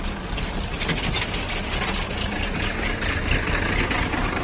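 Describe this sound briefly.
Diesel engines running.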